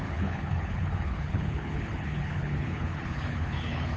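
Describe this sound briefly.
Car engine running, a low steady rumble.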